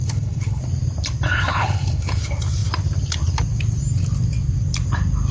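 A person chewing cooked octopus close to the microphone: scattered wet mouth clicks and lip smacks, with a couple of short breathy bursts, over a steady low rumble.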